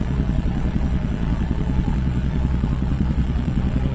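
An engine running steadily at an even speed: a low hum with a rapid, regular pulse.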